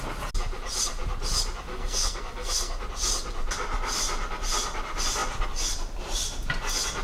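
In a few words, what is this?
dog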